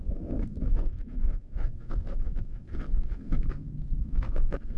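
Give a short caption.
A cat's fur rubbing and brushing right against the camera microphone while it is petted.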